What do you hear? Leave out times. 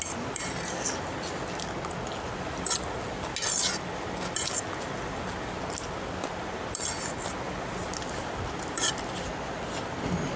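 A metal fork scraping and clicking against a plate at irregular moments as chowmein noodles are gathered and lifted, many short sounds over a steady low hiss.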